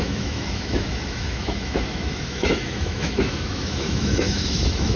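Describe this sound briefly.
Steam-hauled train passing close by.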